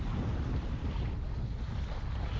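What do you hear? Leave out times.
Wind buffeting the microphone in a steady low rumble, with water rushing and splashing against the hull of a windsurf board under sail.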